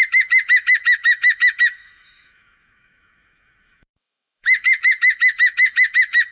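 Great spotted woodpecker calling: two runs of about a dozen sharp, rapidly repeated call notes, roughly six a second, each run lasting about two seconds, with a pause between.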